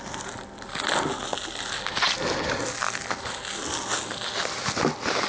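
Bubble wrap crinkling and rustling as it is pulled off a small glass dropper bottle, with a few sharper crackles.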